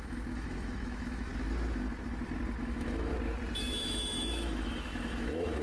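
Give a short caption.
A superbike's inline-four engine runs at low revs at walking pace in traffic.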